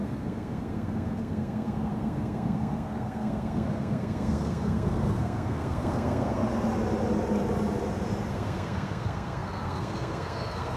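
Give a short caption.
A vehicle passing close by.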